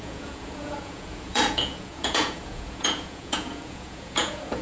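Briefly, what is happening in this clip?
A spoon clicking and tapping against a textured glass dish.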